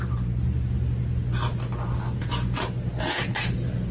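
Hands rubbing and pressing on a duct tape sheath fitted over an axe blade: several short, faint scuffs and crinkles over a low steady hum.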